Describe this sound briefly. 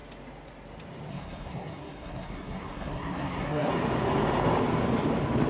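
Car interior noise: a quiet, steady idle while the car waits at a light.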